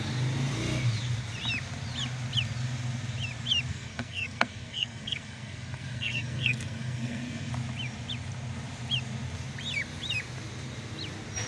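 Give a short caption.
Ducklings peeping: many short, high-pitched peeps scattered throughout, over a steady low hum.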